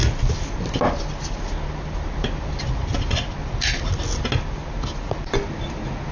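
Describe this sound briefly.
Hand work with tools and small parts.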